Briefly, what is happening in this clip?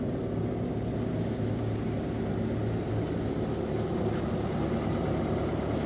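Steady low hum of engines idling, unchanging throughout.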